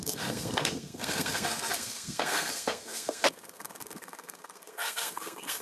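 Handling noise from a small electric fan motor's metal housing being turned in gloved hands and worked with a screwdriver: rubbing and scraping, with a few sharp clicks about three seconds in.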